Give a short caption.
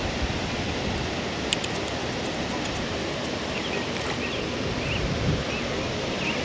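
Steady outdoor lakeshore ambience: an even rushing hiss of breeze and rippling water, with faint scattered bird chirps. There are a few sharp clicks.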